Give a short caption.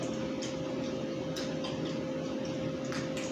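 Close-up eating sounds: wet chewing and lip-smacking on roast chicken.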